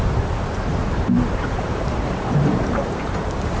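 Steady wind and water noise on a drifting boat, with two faint short sounds about a second and two and a half seconds in.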